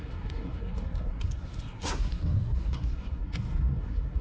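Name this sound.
kayak paddle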